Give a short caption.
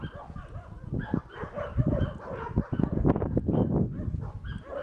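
Puppies barking, many short barks in quick succession, over a low rumbling noise.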